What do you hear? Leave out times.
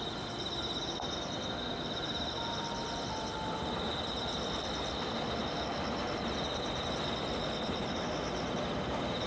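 Night insects trilling steadily in pulsed, high-pitched phrases.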